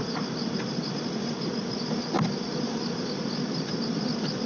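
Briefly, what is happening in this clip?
Honey bees buzzing around an opened hive under a steady high insect hum.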